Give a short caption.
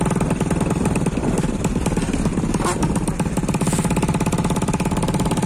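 Modified Bajaj CT 100 motorcycle's single-cylinder four-stroke engine running under way through an upright tractor-style exhaust stack. The note stays steady and loud.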